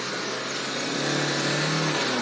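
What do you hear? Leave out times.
Renault Duster's 1.5 dCi diesel engine revving under load as the SUV climbs a sandy off-road slope.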